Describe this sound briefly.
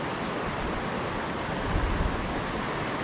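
Steady rushing of river water running over a shallow rocky riffle.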